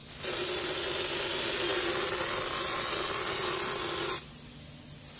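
Texture spray gun hissing steadily as it sprays texture onto a wall, with a low hum under the hiss. It cuts off for about a second near the end, then starts again.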